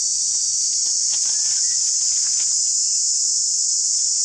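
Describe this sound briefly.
Loud, steady, high-pitched drone of an insect chorus, with faint bird chirps now and then and a few soft clicks.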